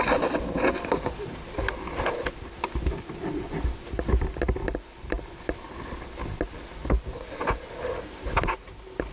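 Sharp, irregular clicks and knocks close to a head-mounted camera, from a snowboarder's gear being handled while he gets ready on the snow. The loudest click comes near the end.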